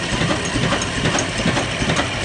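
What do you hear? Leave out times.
Old 22 HP stationary diesel engine with a heavy flywheel running steadily, with an even, rapid beat.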